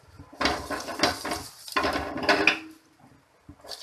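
Metal spatula scraping and pressing a paratha on a non-stick pan as it is flipped, in two stretches about a second long each.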